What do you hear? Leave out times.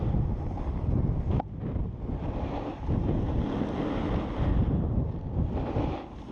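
Wind buffeting the microphone mixed with a snowboard's base and edges rushing and scraping over packed snow during a fast run.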